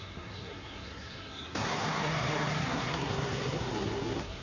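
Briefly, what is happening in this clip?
Outdoor background noise cut from several short clips.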